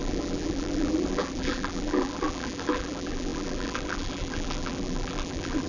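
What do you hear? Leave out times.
Steady low hum with a few faint rustles and light knocks, as of a paper package being handled in the hands.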